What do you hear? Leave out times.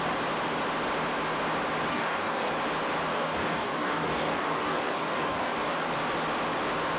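Detroit Diesel 6-71 two-stroke inline-six diesel running steadily at speed, loud and unchanging, with a steady low tone under a dense, raspy engine noise.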